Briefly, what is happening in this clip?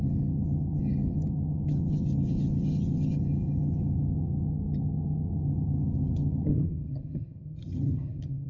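A steady buzzing drone inside a car, even in pitch, which the driver wonders is the rear windshield wiper.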